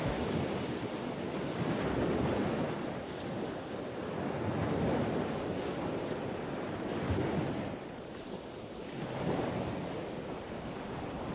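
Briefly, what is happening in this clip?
Ocean waves washing in.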